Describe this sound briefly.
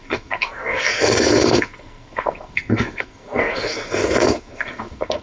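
A person eating.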